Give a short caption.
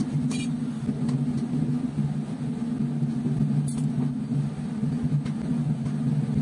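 A steady, low mechanical hum that holds one pitch.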